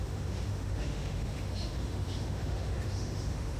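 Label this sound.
bird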